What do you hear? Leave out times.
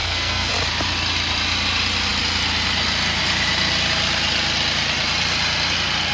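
Engine of a 2021 Can-Am Spyder three-wheeler, a Rotax 1330 inline three-cylinder, idling steadily.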